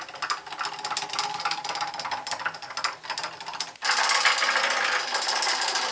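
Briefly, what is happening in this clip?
Ugears wooden mechanical tractor model running on its rubber-band motor: a fast, steady clatter of wooden gears meshing as it rolls.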